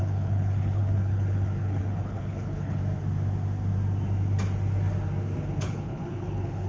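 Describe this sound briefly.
Namma Metro train running at speed, heard from inside the carriage: a steady low hum and rumble.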